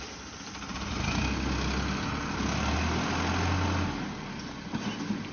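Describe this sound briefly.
Farmtrac Powermax 60 tractor's diesel engine idling steadily, with a few sharp knocks.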